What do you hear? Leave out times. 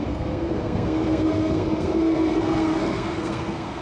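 A Bakerloo line 1972 Stock train pulling away, its traction motors whining slowly upward in pitch.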